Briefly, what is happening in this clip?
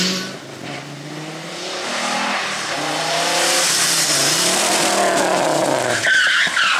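Several rally cars passing flat out, one after another. Their engines rev hard, rise and drop through gear changes and lifts off the throttle, and each pass is cut abruptly into the next.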